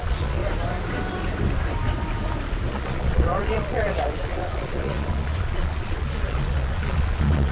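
Motorboat under way at low speed: a steady low engine rumble with wind buffeting the microphone. A brief cluster of wavering pitched sounds comes near the middle.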